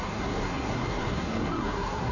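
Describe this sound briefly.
Electric brushless motor (Sunnysky 2820, 920 kV) spinning an 11x7 propeller on a Skyhunter RC plane in flight.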